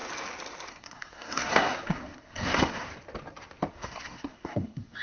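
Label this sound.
cereal bag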